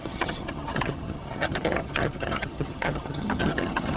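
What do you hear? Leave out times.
Sulcata tortoises' claws and shells scraping and clicking irregularly on a car's plastic dashboard as they walk, over a steady low hum.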